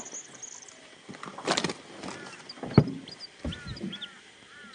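A wire-framed redclaw pot being handled in an aluminium boat: scattered knocks and rattles, the sharpest about three seconds in.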